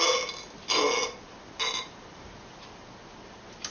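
A man burping three times in quick succession, each burp shorter and quieter than the last.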